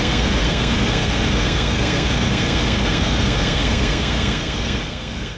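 Steady hum and hiss of workshop machinery in a large machine hall, fading out near the end.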